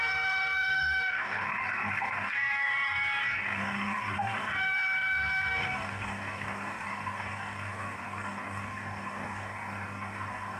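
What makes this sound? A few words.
model train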